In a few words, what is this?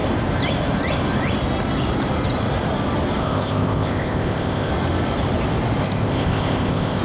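bird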